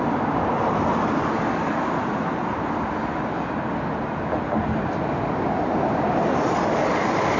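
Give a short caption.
Boeing 747-8's four GEnx jet engines heard from a distance as the airliner touches down and rolls out, a steady rushing noise that swells and eases slowly.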